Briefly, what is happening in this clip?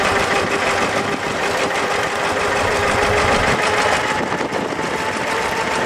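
1935 Morgan three-wheeler's engine running steadily under way.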